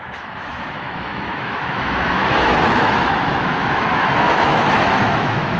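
A vehicle passing: a rushing noise that builds to a peak about three seconds in, dips, peaks again near five seconds and then eases.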